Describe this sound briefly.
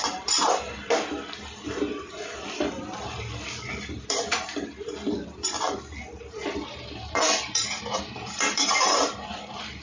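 Metal spoon stirring and scraping through amaranth greens in an aluminium kadhai, mixing in the spices. Irregular scraping strokes with sharp clanks of the spoon on the pan's side.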